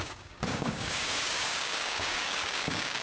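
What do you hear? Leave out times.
Aerial fireworks display.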